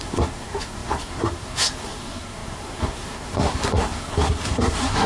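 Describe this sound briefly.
A small dog rolling and wriggling on its back on a fabric cushion, its body and fur rubbing and scuffling against the cloth, with many short knocks.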